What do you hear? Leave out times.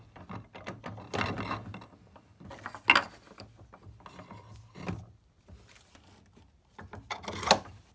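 Shop-made carpenter's vise being cranked: its coarse 3/4-inch threaded-rod screw is spun by the wooden handle through a steel pipe tee, giving a fast clattering tick in two long spells. A few sharp knocks follow as the wooden jaws are brought against a board.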